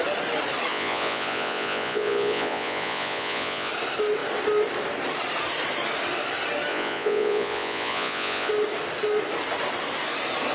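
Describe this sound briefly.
RC race cars running on a track: a steady hiss of motors and tyres, with high whines that swell and fade as cars pass. Short beeps sound at irregular intervals.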